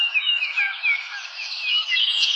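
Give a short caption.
Chorus of small songbirds chirping, many quick calls overlapping.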